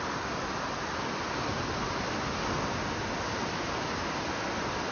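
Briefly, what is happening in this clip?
Ocean surf breaking and washing in a steady wash of noise, with wind blowing on the microphone.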